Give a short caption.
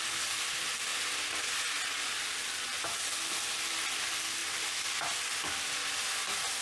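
Sliced mushrooms frying in oil in a nonstick pan, stirred with a wooden spatula: a steady sizzling hiss with a few sharp knocks of the spatula against the pan.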